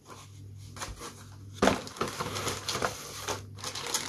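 Paper and plastic rustling and crinkling as a kit's instruction manual and plastic parts bags are handled in a cardboard box, louder from about two seconds in, over a steady low hum.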